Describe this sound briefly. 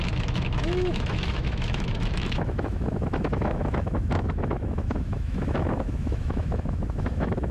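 Hiss of a car moving on a wet road, with rain ticking on the windshield.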